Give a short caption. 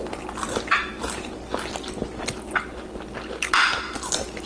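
Sounds of eating at a table: chewing and small clinks of cutlery and fingers on ceramic plates, over a steady low hum.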